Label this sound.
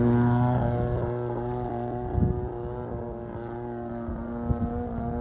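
model airplane engine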